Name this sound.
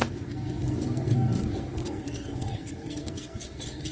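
screwdriver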